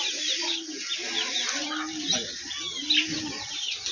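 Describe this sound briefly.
Many caged birds calling at once: a dense, continuous chatter of small birds chirping, with lower clucking and cooing underneath.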